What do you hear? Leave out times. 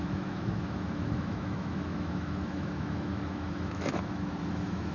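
Steady low hum of rooftop HVAC equipment running, with a few short knocks and clicks scattered through.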